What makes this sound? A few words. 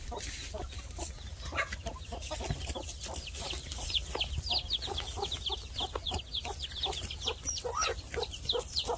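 chicken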